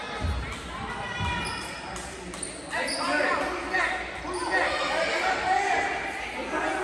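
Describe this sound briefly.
Basketball bouncing on a hardwood gym court, with the voices of players and spectators echoing in the hall.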